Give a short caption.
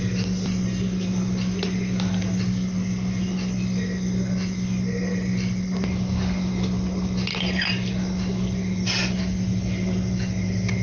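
A steady low hum runs throughout, with a few light clicks of a metal spoon against a glass dish as the mousse is scooped out and tasted.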